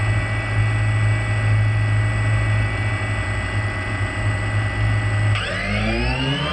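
DJI Phantom quadcopter on the ground giving a steady electric hum, then about five and a half seconds in its motors spin up with a rising whine as it throttles up for takeoff.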